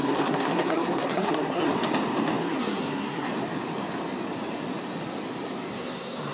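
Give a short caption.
R62A subway train running as a 7 express, passing through an elevated station at speed on steel rails.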